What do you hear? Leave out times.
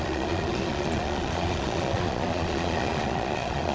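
Freight train's coal cars rolling past close by: a steady rumble and clatter of steel wheels on the rails.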